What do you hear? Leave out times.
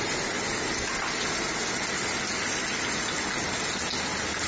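Steady rain from a tropical storm falling on a paved street and rooftops, an even wash of rain noise.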